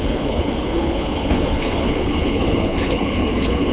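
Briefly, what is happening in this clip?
Electric train running at a station.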